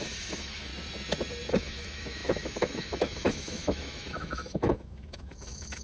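Hand work on a car's hood hinges: a string of sharp clicks and knocks of metal parts being handled, the loudest knock about four and a half seconds in.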